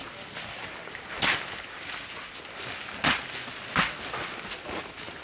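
Leafy rhododendron branches beaten against the smouldering forest floor to smother a fire: four sharp swishing slaps, the loudest about one and a half seconds in, two more close together a couple of seconds later and a small one near the end.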